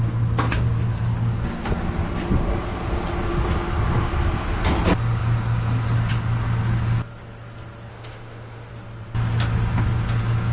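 A machine running with a steady low hum that cuts in and out several times over continuous mechanical noise. The noise drops away for about two seconds near the end, then starts again.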